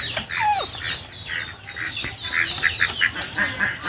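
Background animal calls: a fast, even chirping of about five or six short calls a second over a steady high tone. About half a second in comes one short call that rises and then falls.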